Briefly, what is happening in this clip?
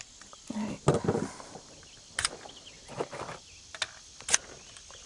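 Scattered clicks and knocks of a Seneca Dragon Claw .50 caliber PCP air rifle being handled: the open sight is adjusted with a tool.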